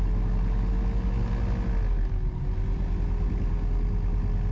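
SeaRey LSX light amphibian's engine running steadily at low taxi power, heard from inside the cockpit; its pitch dips slightly about two seconds in.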